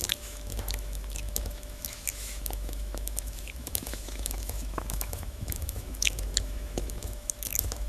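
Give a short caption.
Long fingernails tapping on a hard floor in quick, irregular clicks, mixed with close wet mouth sounds.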